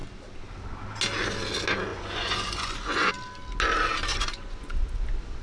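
A metal ladle scraping and stirring in a wide metal pan of whole spices frying in hot oil. It goes in three scraping strokes with a faint metallic ring, over a light sizzle.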